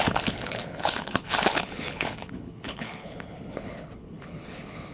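Foil wrapper of a trading-card pack crinkling as it is handled and opened. Loud crinkling for about the first two seconds, then fainter scattered rustles that die away.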